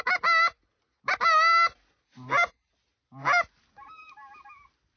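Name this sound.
goose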